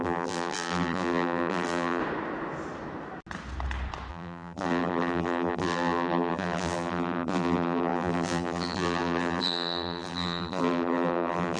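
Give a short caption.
Tennis ball struck by rackets and bouncing during rallies on an indoor court, each hit ringing out with a long echo through the large hall.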